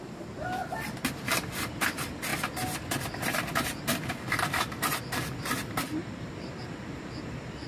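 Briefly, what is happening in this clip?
Firewood and bamboo sticks being handled and fed into an open wood fire.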